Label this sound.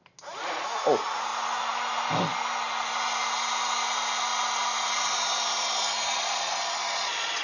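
blender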